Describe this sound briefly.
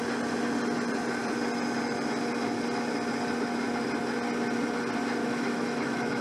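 Abene milling machine's spinning face mill taking a 40-thou-deep cut along a cast-iron straight edge casting: a steady, pitched machining sound.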